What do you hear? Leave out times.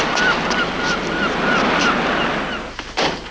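Seabirds calling in a quick run of short, repeated cries over a steady rush of wind and sea. The background dies away.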